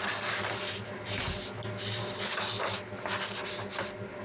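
Paper rustling and scratching with several light clicks and taps, over a faint steady low hum.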